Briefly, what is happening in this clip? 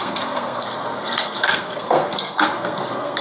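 Brittany puppies, five weeks old, chewing and pawing at plastic toys and a plastic bottle: irregular clicks, clatters and crinkling over a steady rustle.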